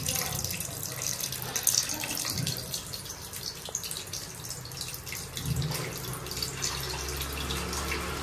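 Tamarind water poured from a steel bowl into a pot of vegetables, trickling and dripping. A low hum comes and goes underneath.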